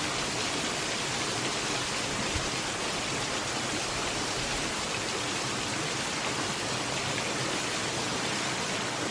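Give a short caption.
Steady rushing of water falling over a roughly 12-foot waterfall below a dam spillway, an even hiss at a constant level.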